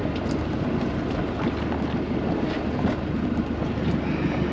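Steady wind and sea noise aboard a small open fishing boat, with a few light knocks.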